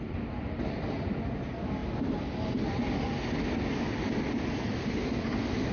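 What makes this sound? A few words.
train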